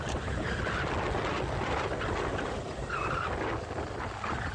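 Wind buffeting the microphone on a moving motorcycle, with the engine's steady low drone underneath.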